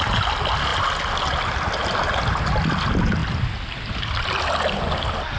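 Shallow river water flowing and splashing around a person's legs and feet moving in it.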